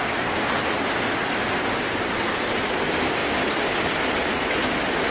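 Rain falling steadily: an even hiss that drops abruptly in level shortly before the end.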